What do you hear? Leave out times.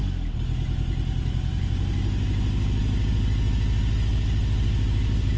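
Dodge Ram pickup's engine idling steadily, warmed up, heard close by with the hood up.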